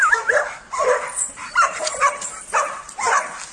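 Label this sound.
dog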